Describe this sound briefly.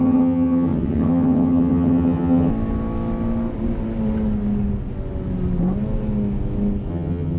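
Honda Civic Type R FN2's 2.0-litre K20 four-cylinder engine heard from inside the cabin under hard acceleration.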